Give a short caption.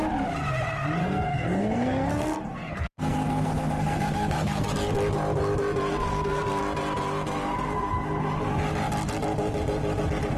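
White fourth-generation Pontiac Firebird drifting. The engine revs climb and drop over and over while the rear tyres squeal in a long, wavering screech.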